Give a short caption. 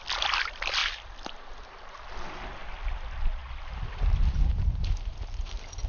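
Small lake waves lapping and sloshing at a sandy shore.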